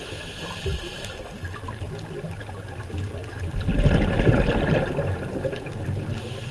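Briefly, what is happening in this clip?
Scuba diver breathing through a regulator underwater: a hissing inhale alternates with a gurgling burst of exhaled bubbles, about five breaths in a slow, even rhythm.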